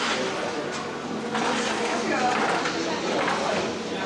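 Indistinct voices of people talking, over a steady background hubbub, growing clearer about halfway through.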